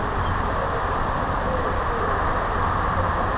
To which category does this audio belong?
Soundscapes > Nature